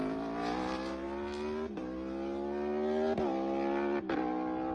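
Aprilia RSV4's V4 engine accelerating hard, its exhaust note climbing steadily in pitch. Three sharp cracks break the note along the way, and the sound drops away after a last crack near the end.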